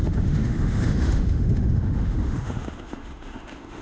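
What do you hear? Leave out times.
Wind buffeting the microphone of a hand-held action camera on a moving Onewheel electric board.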